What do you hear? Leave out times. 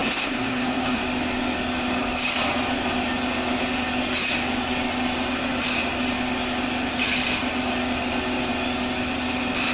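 Meat band saw running steadily, with about nine short, harsh bursts as its blade cuts through a large Ayer catfish's flesh and backbone; two of the cuts last longer.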